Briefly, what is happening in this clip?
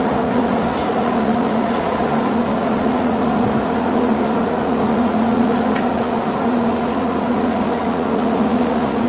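Steady mechanical hum with a constant low drone, from cable car station machinery.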